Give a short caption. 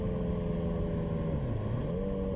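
Suzuki Hayabusa's inline-four engine running on the move, heard from the rider's seat over steady wind noise.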